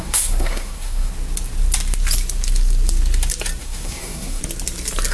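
Small screwdriver clicking and scraping against the screws and plastic inside the underside of a Lenovo G50-70 laptop as its Wi-Fi network card is unscrewed: scattered light clicks over a steady low electrical hum.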